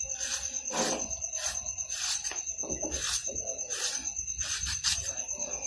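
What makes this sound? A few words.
vegetable shredder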